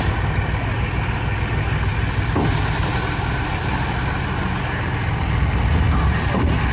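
Heavy diesel machinery running steadily, swelling a little near the end. Two sharp knocks stand out, about two and a half seconds in and again about six and a half seconds in.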